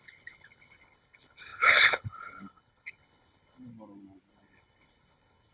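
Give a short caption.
Crickets chirping in a steady, high, continuous trill.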